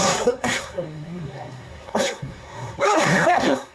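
A man coughing and clearing his throat as he eats spicy noodles, reacting to the chili heat. A harsh cough at the start, a few short throat sounds, and a longer hoarse, voiced gasp about three seconds in.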